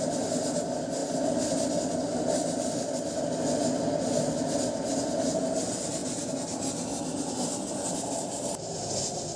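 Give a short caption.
Homemade drip-feed waste-oil burner running, with a loud, steady roar of forced air and flame.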